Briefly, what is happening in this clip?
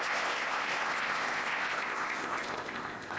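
Audience applauding in a large hall.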